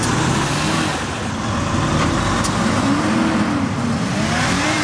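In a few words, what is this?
pickup engine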